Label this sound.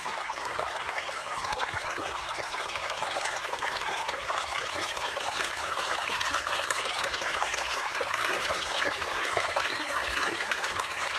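creek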